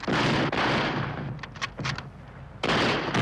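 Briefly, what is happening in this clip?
Battle sound: a few sharp gunshots and two long, heavy explosions.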